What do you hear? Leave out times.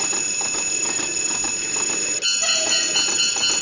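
Railroad crossing warning bells ringing over an electric train passing, its wheels clattering rhythmically over the rail joints.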